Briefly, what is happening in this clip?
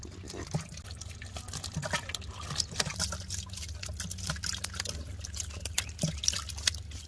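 Shallow water trickling and dripping in a muddy clay channel, with scattered small splashes and slaps as a catfish wriggles through it. A steady low hum runs underneath.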